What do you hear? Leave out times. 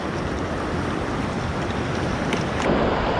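River current rushing and splashing around a microphone held at the water's surface, with a few light splashes and some wind on the microphone.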